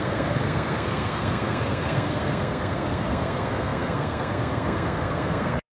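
Steady roar of ocean surf breaking on a beach, mixed with wind buffeting the microphone as a low rumble. The sound cuts out completely for about half a second near the end.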